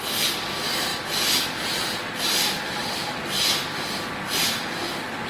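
Bhastrika pranayama (bellows breath): forceful, audible breaths of air through the nose, pulsing about once a second.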